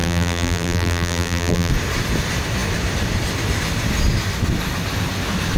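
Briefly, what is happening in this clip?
Steady rumble and rattle of train wheels on rails, heard from aboard a moving train as a freight train of open wagons runs alongside on the next track, with a few low knocks.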